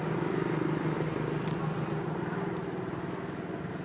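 A motor-vehicle engine running steadily with a low hum, a little louder about a second in and then slowly easing off.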